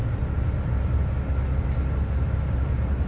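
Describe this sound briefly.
Car driving along, heard from inside the cabin: a steady low engine and road drone with tyre noise.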